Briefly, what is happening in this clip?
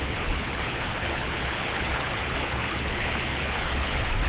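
Heavy tropical-storm rain pouring in a steady hiss, with gusty wind rumbling low on the microphone.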